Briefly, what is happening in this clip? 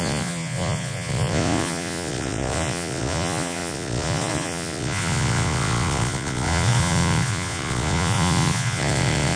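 Two-stroke chainsaw cutting wood.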